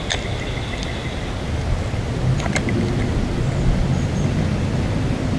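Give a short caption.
Low steady rumble on the camera microphone.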